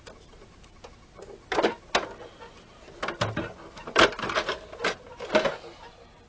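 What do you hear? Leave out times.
Plastic clicks, taps and rattles of a vintage 1978 toy refuse truck being handled and its parts worked by hand.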